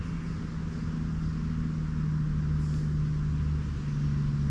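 A steady low mechanical drone with a held hum, growing slightly louder about two seconds in, over a soft outdoor hiss.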